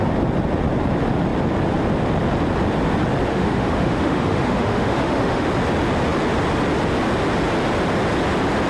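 Steady loud rush of wind and road noise from a 2009 Chevrolet Cobalt SS at speed in a roll race, its engine under full acceleration blended into the noise rather than standing out as a clear tone.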